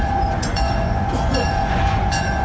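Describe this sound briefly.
Passenger train rolling past, with a steady rumble and a steady high whine.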